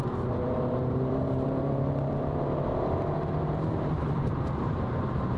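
Honda Civic's 1.5-litre turbocharged four-cylinder pulling hard in third gear under boost, heard from inside the cabin with the intake's induction noise; the engine note climbs steadily and the pull ends about four seconds in.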